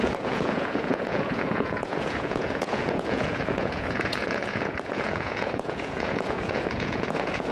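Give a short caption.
Many fireworks going off at once, a dense and unbroken crackle of overlapping bangs and pops.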